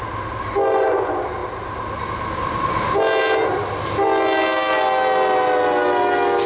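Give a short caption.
A diesel freight locomotive's multi-note air horn sounds a series of blasts for a grade crossing as it approaches with a double-stack container train: two long blasts, a short one, two more short ones and a final long one, over the low rumble of the engine.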